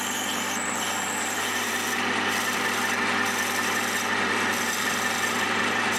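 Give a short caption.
Small metal lathe running with a twist drill boring into brass hex stock held in the spinning chuck: a steady motor hum under the hiss of the cutting, with a thin high whine.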